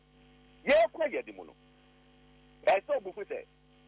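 Steady electrical mains hum, a low buzz held at several fixed pitches, running under the radio audio. Two short bursts of a man's speech come about a second in and again about three seconds in.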